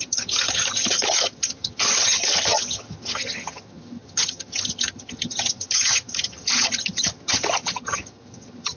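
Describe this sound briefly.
Sealed baseball card packs crinkling and rustling as they are pulled out of a cardboard hobby box and stacked by hand. The crackles come irregularly.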